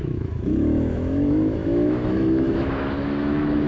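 Pit bike engine running under throttle while being ridden on a dirt track. Its pitch dips briefly at the start, picks up again about a second in, then holds fairly steady as the bike climbs.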